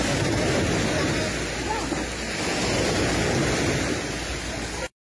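Steady rush of sea surf with wind buffeting the microphone, which cuts off suddenly to dead silence near the end.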